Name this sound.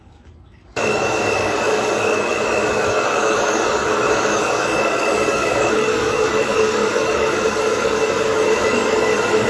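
hair dryer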